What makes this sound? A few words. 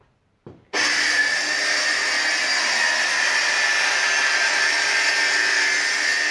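circular saw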